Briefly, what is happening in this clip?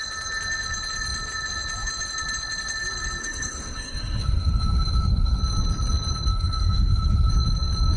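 A crowd's colour-coded handbells ringing together in a sustained, shimmering chord of several held notes.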